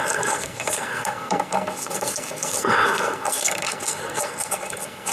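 Fingers rubbing and tugging at wires and cloth tape inside a radio chassis: light scratching and rustling with many small clicks, and one louder rustle about three seconds in.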